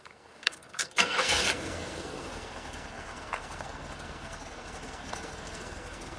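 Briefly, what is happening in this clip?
Clicks and knocks of handling the car.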